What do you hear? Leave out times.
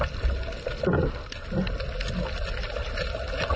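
Water moving against an underwater camera's microphone: a constant low rumble with irregular knocks and swells of sloshing.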